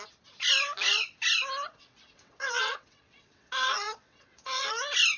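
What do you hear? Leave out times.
Young African grey parrot chicks calling: a dozen or so short, wavering calls in irregular succession, sometimes two or three close together.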